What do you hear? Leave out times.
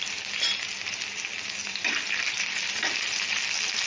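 Chopped onion sizzling in hot oil in a frying pan.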